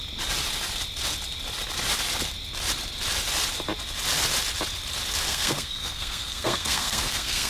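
Irregular rustling and crinkling of packaging as small car speakers are handled, starting about half a second in, over a steady high trill of crickets.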